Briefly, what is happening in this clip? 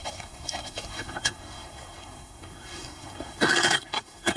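Handling of small walnut strips and brass rivets on a workbench: a single sharp click.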